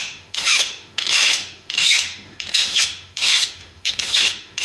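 Hand file scraping across the rim of a thin brass funnel made from a .50 BMG cartridge case, in repeated short strokes about one every three-quarters of a second, evening up a rim that is dinged and dented.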